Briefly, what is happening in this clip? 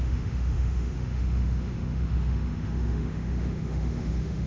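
New Holland TN75 tractor's four-cylinder diesel engine idling steadily.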